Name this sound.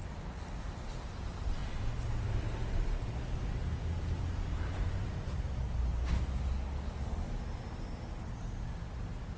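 ambient rumble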